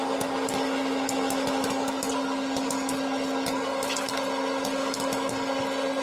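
Hot-air popcorn popper running: its fan motor hums steadily and blows hot air, while corn kernels pop irregularly with sharp pops, several a second.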